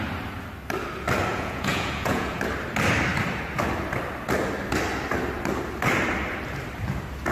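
A ball being passed quickly back and forth between two players' hands, each contact a sharp slap, about two a second. The slaps echo in the large sports hall.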